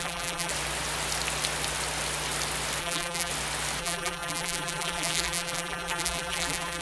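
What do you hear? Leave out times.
Steady, faint hiss with a low electrical hum and a few scattered faint ticks: the background noise of the lecture recording while the video shows a black screen.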